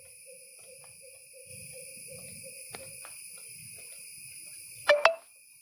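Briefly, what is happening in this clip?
Steady high-pitched insect drone.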